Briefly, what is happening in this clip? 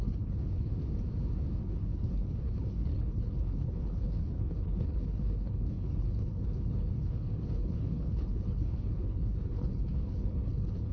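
Airbus A320 cabin noise at a window seat on final approach and landing: a steady low rumble of engines and airflow with a faint steady hum.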